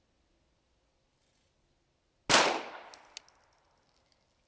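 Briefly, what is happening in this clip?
Four handgun shots.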